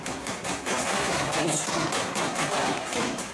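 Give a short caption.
Hands patting and pressing pan de muerto dough on a sheet-metal baking tray: a few separate knocks.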